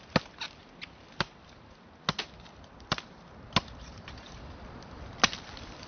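Machete chopping into a thick woody vine: a run of sharp, irregular strokes, about nine in all, the hardest ones one to two seconds apart.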